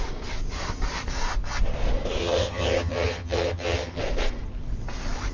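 Wide flat bristle brush scrubbing wet oil paint across a stretched canvas in quick back-and-forth blending strokes, about three a second, with a short pause near the end.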